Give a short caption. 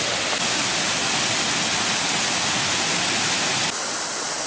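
Water cascading over a stone weir in a mountain stream.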